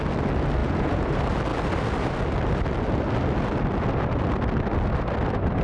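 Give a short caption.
Honda CB150F's single-cylinder engine running as the bike is ridden.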